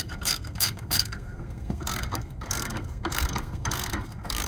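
Socket ratchet wrench clicking in short runs of quick clicks as it loosens the nut on a battery hold-down bracket.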